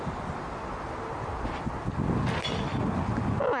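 Baseball bat striking a ball once about two and a half seconds in: a single sharp crack with a brief metallic ring. A shouted exclamation follows near the end.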